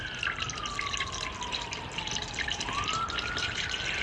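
Sea Foam engine treatment pouring from its bottle through a funnel into the engine's oil filler, trickling with small drips. A siren wails at the same time, its pitch sliding slowly down and then back up.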